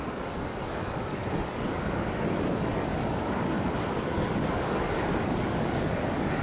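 ATR 42-500 turboprop approaching to land, its engines and propellers a steady, noisy drone that grows a little louder about one and a half seconds in, mixed with wind on the microphone.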